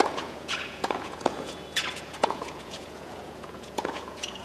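Tennis rally: sharp pops of rackets striking the ball and the ball bouncing on a hard court, coming about every half second, with a lull of over a second before another hit near the end.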